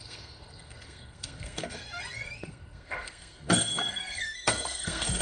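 A door being opened: a squeak that glides up and down in pitch about one and a half seconds in, then a sharp clunk of the latch near four seconds and more squeaking as the door swings.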